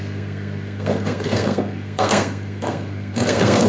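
Scattered clicks and brief rustles of small items being handled on a phone-repair bench, the sharpest click about two seconds in, over a steady low electrical hum.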